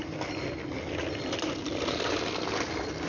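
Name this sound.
level crossing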